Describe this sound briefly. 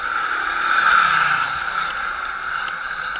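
Steady rushing noise of a bicycle ride on an asphalt lane.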